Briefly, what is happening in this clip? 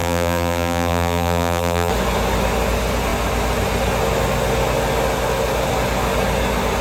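Zipper counter-rotating brush floor machine running steadily, its motor humming and its brushes scrubbing a wet linoleum floor to strip years of built-up wax.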